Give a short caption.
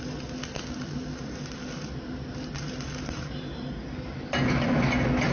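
Flux-cored arc welding: the arc crackles and hums steadily while a vertical fillet weld is run.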